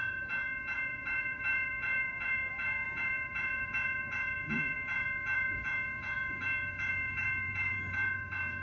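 Railway level-crossing bell ringing loudly and steadily, about three strikes a second, over the low rumble of passenger cars rolling past.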